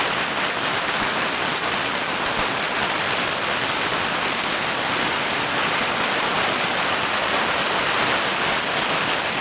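Strings of firecrackers going off in a dense, unbroken crackle that stays loud and steady.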